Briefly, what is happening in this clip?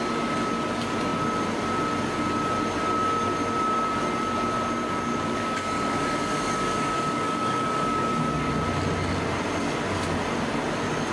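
EMCO Turn 420 MC Plus CNC lathe running.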